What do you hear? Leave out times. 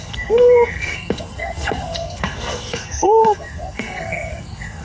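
Birds calling: short arched chirps.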